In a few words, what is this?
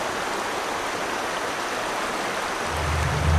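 stream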